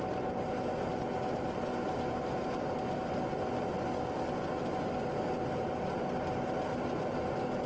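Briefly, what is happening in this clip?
Detroit Diesel Series 60 straight-six diesel engine of an MCI D4500 coach running steadily, a constant drone with several steady whining tones that hold their pitch.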